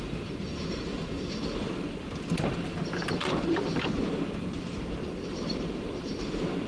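Freight train cars rolling past with a steady low rumble, and a quick run of sharp clanks about two and a half to four seconds in.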